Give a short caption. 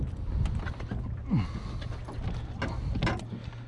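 A plastic marine cooler's lid being lifted open.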